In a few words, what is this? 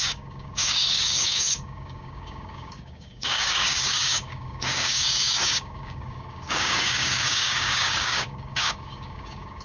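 airbrush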